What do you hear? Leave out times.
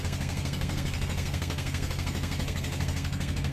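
Sawmill band saw cutting lengthwise through a large log: a loud, steady rasp of the blade in the wood over the even hum of the saw's drive.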